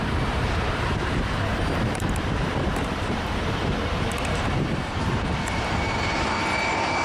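Distant twin-engine widebody airliner taking off, its jet engines at takeoff thrust giving a steady broad rumble. A thin whine rises out of it near the end.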